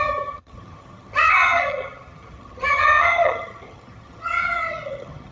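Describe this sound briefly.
Male cat's mating calls.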